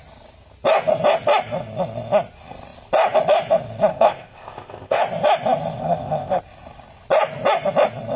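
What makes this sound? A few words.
dog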